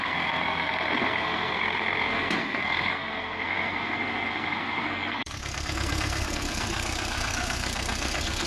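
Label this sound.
tractor engine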